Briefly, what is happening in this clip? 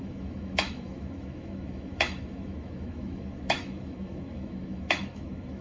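A faucet's thin stream of water running briefly.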